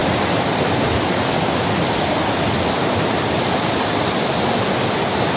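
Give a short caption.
Fast spring-fed mountain stream rushing over rocks: a steady, unbroken rush of white water.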